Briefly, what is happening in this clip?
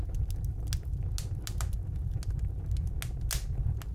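Wood fire crackling.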